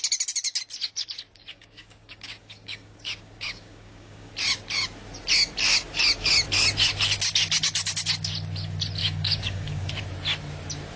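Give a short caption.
Hungry swiftlet chick begging in the nest.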